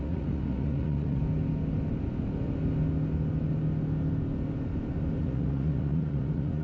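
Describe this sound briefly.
Cabin noise inside an Airbus A380-842 climbing out after take-off: the steady rush and drone of its four Rolls-Royce Trent 900 turbofans.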